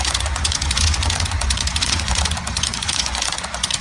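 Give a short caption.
HO scale model tank cars rolling past on the track, their wheels making a fast, steady clicking over the rail.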